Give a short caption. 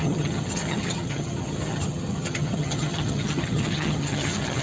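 Vehicle engine running at low speed, with scattered knocks and rattles.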